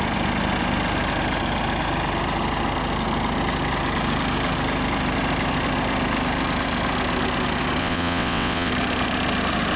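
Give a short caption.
Scania R410 truck's 13-litre six-cylinder diesel idling steadily.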